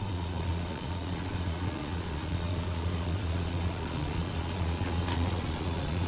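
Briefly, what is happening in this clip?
Woodmaster 8-axis, 32-tool CNC wood-machining centre running while it shapes a row of wooden chair and table legs.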